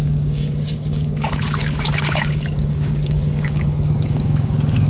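Hands groping and splashing in shallow muddy water, with small splashes and trickling as the water is stirred, thickest about two seconds in, over a steady low hum.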